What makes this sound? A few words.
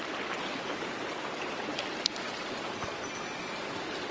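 stream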